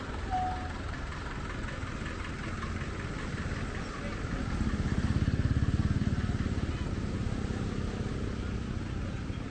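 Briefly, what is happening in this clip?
Slow road traffic passing close by: engines of vans, cars and motorcycles running in a steady low rumble.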